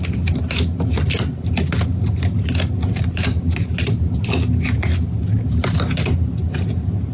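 Tarot cards being handled: flipped, shuffled through and laid on a pile in a quick, irregular run of faint light clicks and taps that stops near the end.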